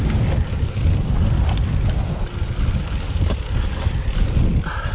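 Commencal Meta v4.2 mountain bike rolling down a steep grassy hillside: a steady low rumble of tyres over tussock grass and wind on the microphone, with scattered clicks and rattles from the bike.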